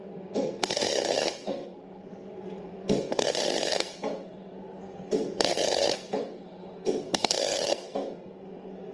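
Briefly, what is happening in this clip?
Clarke MIG welder laying short stitch welds.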